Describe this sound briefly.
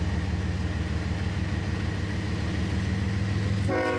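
Norfolk Southern freight train's diesel locomotives running steadily as the train approaches and its lead units roll past.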